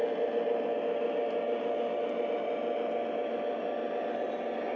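Model Southern Pacific diesel switcher running slowly on its track under power: a steady diesel-engine hum from the locomotive, with motor and wheel noise.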